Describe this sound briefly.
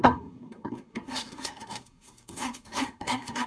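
Screwdriver scraping and prying flaky rust and crusted debris off a rusted steel part of a bench grinder: irregular scrapes, rasps, clicks and knocks, with flakes dropping.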